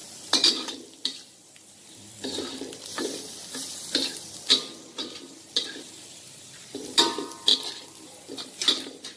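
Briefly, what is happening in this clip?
Metal spatula scraping and knocking against a steel wok while chicken, shrimp, meatball slices and egg are stir-fried, over a steady sizzle.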